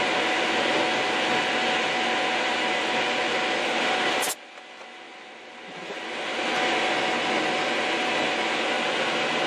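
Milling machine running with a small end mill cutting metal, a steady whine with a few steady tones through it. About four seconds in it cuts off with a click and then rises back to the same steady sound over a second or two.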